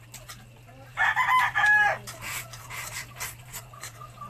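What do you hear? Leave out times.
Roosters crowing in the background.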